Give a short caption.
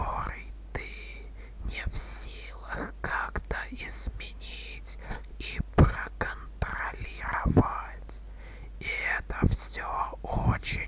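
A voice whispering continuously in short phrases, with many sharp, hissing consonants.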